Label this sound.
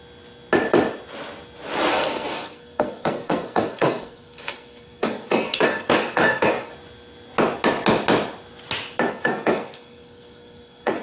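rapping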